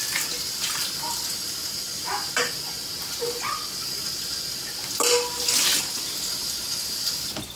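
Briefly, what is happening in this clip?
Metal spoon scraping and tapping against a stainless steel strainer and mixing bowl while cucumber juice is strained, in scattered clinks and knocks.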